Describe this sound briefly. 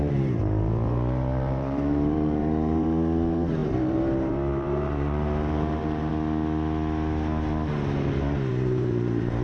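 Small dirt bike's engine accelerating through the gears.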